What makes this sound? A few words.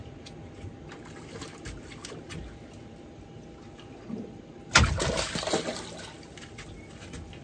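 water splash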